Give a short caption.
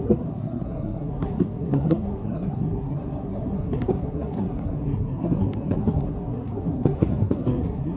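Vintage Sóller railway train running along the line: a steady rumble with frequent sharp clicks and knocks from the wheels and carriages.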